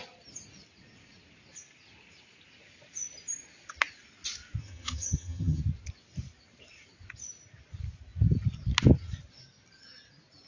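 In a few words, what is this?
hand pump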